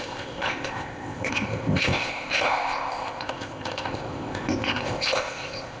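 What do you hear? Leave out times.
Irregular sharp metallic knocks and clinks as an Eaton truck transmission's input shaft and ball bearing are worked and tapped into the case's bearing bore, the bearing being seated.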